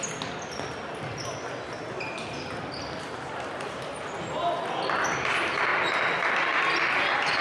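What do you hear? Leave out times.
Table tennis balls clicking off bats and tables at many tables in play, over a murmur of voices in a large hall.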